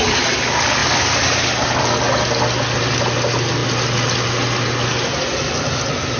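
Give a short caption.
Magic Chef portable washer filling.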